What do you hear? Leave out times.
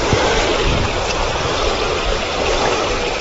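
Water of a small, shallow creek running steadily over a rocky bed, a faint even hiss.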